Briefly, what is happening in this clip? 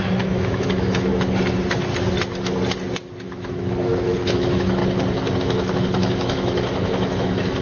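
Automatic glass dropper bottle labeling machine running: a steady motor and conveyor hum with scattered light clicks as the bottles travel along the stainless slat-chain conveyor.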